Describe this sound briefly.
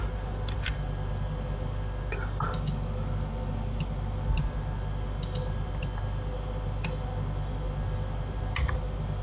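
Scattered clicks of a computer mouse and keyboard keys as someone works at a desktop, a dozen or so at irregular intervals.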